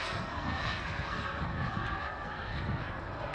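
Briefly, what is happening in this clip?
Turbine whine and jet rush of a giant-scale radio-controlled F-15 Eagle model jet flying past.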